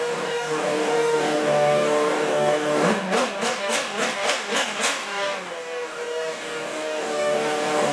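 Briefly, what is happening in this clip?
Red Bull RB7 Formula One car's 2.4-litre Renault V8 running on the stand.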